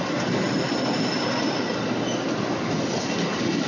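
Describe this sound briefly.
Metra train's bilevel passenger cars rolling past close by, their wheels rumbling on the rails.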